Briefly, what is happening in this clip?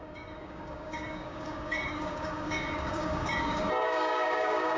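Freight train diesel locomotive sounding repeated long horn blasts as it approaches and passes a grade crossing.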